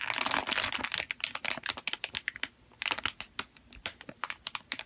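Clear plastic packaging bag crinkling in a run of irregular sharp crackles as hands pull it open and reach in for the squishy toy inside.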